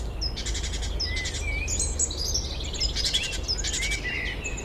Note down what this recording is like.
Les chants du printemps dans les bois de Chindrieux, mésanges et rouge-gorge, circulation de la RD991 dans le fond.